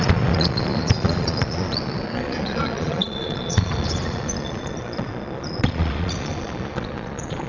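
Basketball bouncing on a hardwood court amid players' running footsteps, with many short, high-pitched sneaker squeaks as they cut and stop.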